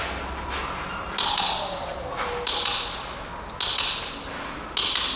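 Dog-training clicker pressed five times in a steady rhythm, about once every second and a bit, each press a sharp double click. Each click marks a correct move by the learner.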